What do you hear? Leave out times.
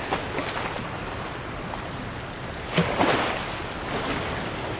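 Small waves washing in and breaking over a rocky shore, with wind buffeting the microphone.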